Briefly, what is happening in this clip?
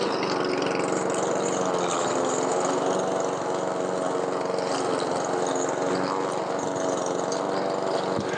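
Walk-behind gasoline rotary lawn mower running steadily while it cuts down strawberry foliage with its deck at the highest setting.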